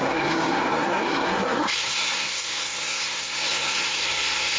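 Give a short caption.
Makita angle grinder with a sanding disc grinding the edge of a steel blade: a loud, continuous rasping with a wavering pitch.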